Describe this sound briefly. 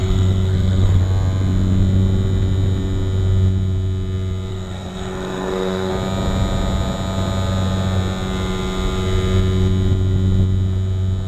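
RC model airplane's motor and propeller heard from a camera mounted on the plane in flight: a steady pitched drone with a constant high whine above it, its loudness swelling and easing a little as the throttle and airflow change.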